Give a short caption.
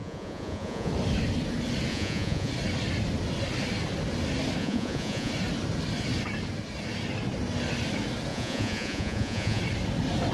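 Intercity train of IC coaches with a DB class 101 electric locomotive passing along the platform.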